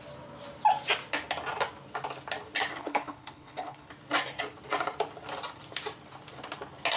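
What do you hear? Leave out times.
Irregular clicks, taps and scrapes of hand tools prying plastic fasteners out of a golf cart's rubber floor mat, with small clatters of plastic and metal.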